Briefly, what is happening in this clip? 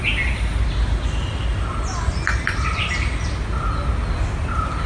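Outdoor ambience: birds chirping over a steady low rumble.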